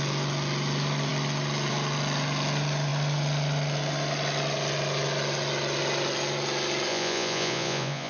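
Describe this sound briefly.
International Harvester farm tractor's diesel engine running hard and steady under full load while pulling a weight-transfer sled, with a high whine over it that slowly climbs.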